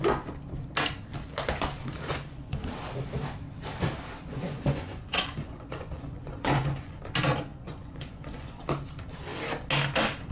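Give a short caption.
Irregular crinkling and sharp clicks of cellophane shrink wrap being cut and stripped from a metal trading-card tin, with knocks of the tin and its lid as it is opened and the wrapped box inside is lifted out.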